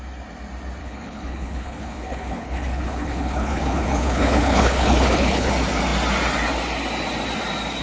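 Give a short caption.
Class 57 diesel locomotive passing at speed with a dead Class 319 electric unit in tow.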